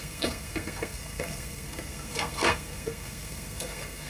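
A string of short clicks and light knocks at uneven intervals, the loudest about two and a half seconds in.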